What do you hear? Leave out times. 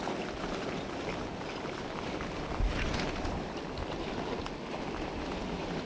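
Steady wind and sea-surf noise.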